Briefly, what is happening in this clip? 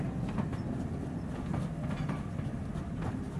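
Train carriages passing close by, wheels clicking regularly over rail joints over a steady rumble.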